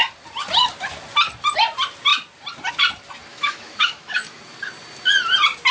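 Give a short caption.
Puppies yapping and barking in quick, high-pitched bursts over the steady hum of a vacuum cleaner motor.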